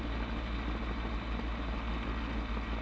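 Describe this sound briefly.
Bensen B7M gyrocopter's engine running steadily at high power through the takeoff roll and climb-out, with a heavy deep rumble of wind on the microphone.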